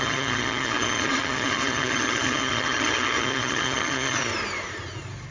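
Electric grinder motor running at full speed, grinding dried moringa leaves into a fine powder, then switched off about four and a half seconds in and winding down with a falling whine.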